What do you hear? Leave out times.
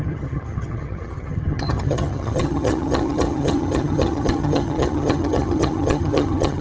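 Electric sewing machine sewing a zig-zag stitch along a saree's edge.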